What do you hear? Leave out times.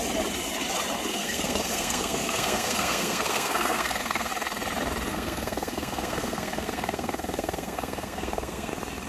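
Helicopter running close by: the steady, loud chop of the main rotor over the whine of its turbine engine.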